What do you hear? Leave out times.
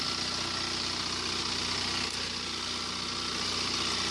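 Captain 25 hp mini tractor's diesel engine running steadily under load as it drives a rotavator through the orchard soil, a constant drone with no change in pitch.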